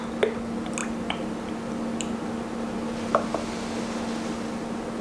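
10W fork oil glugging from a bottle into an upright motorcycle fork tube, with a few short, rising, bubbly plops as trapped air escapes through the oil.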